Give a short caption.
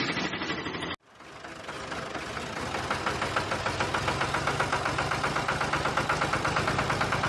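Vehicle engine sounds.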